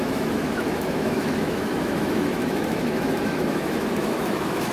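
Wire shopping cart being pushed, its wheels rolling over concrete and the metal basket rattling steadily.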